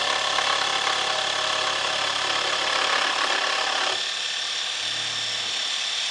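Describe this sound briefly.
Dremel Moto-Saw scroll saw running at about half speed, its reciprocating blade cutting a notch in a small wooden strip. A steady motor hum runs throughout.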